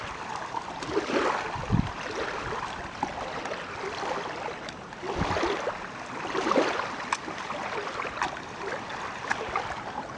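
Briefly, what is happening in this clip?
Water rushing and splashing: a steady wash broken by frequent, irregular louder splashes.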